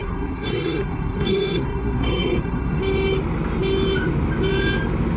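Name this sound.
reversing alarm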